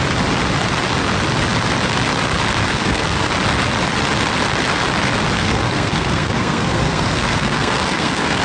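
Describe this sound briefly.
Steady rain falling: an even hiss with a low rumble beneath, unchanging throughout.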